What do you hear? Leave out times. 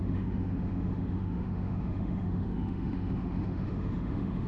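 Diesel-electric locomotive's engine running steadily at idle while it is turned on a hand-pushed railway turntable.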